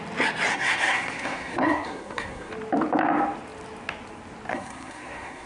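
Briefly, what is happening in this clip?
A large knife slicing raw beef on a wooden cutting board, in irregular sawing strokes with the blade rubbing and knocking on the wood.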